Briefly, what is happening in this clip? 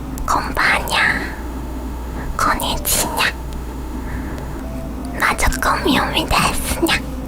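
A woman whispering softly close to a sensitive microphone, in short breathy phrases with pauses between them, over a faint steady hum.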